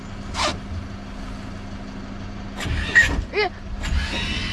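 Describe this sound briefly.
Motor of a powered work lift running with a steady hum.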